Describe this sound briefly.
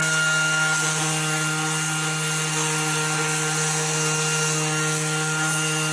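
Cordless random orbital sander with 220-grit paper running steadily against a metal surface: an even motor hum with a hiss of sanding.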